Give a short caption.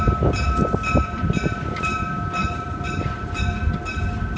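Diesel switcher locomotive running as it moves along the track.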